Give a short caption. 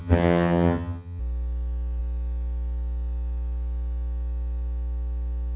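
Steady electrical mains hum with its overtones on the soundtrack of a silent film.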